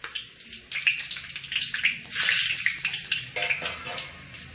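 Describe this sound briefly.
Hot oil sizzling and crackling in a wok around whole spices that have just gone in, with a run of sharp pops and spatters.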